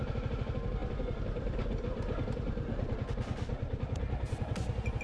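Motorcycle engine running at low speed under way, heard from on the bike, with scattered clicks and rattles as it rides over a rough dirt road.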